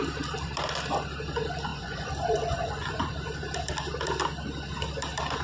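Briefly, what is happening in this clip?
Inside a car creeping forward at low speed: a steady low engine hum.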